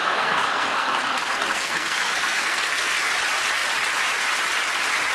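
Studio audience applauding, a dense steady wash of clapping.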